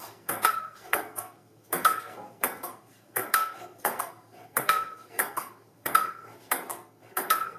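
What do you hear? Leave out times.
Table-tennis rally.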